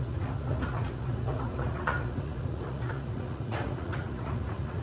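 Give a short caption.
LG DLE7300WE electric clothes dryer running, a steady low hum with irregular light ticks and taps as the load of bed linens tumbles in the drum.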